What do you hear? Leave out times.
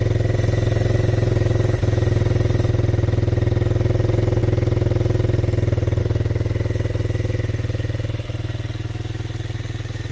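Small single-cylinder air-cooled motorcycle engine idling steadily, with no revving.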